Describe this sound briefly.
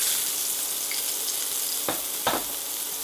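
Diced onion sizzling steadily in hot oil in a nonstick frying pan as more onion is added and stirred with a silicone spatula.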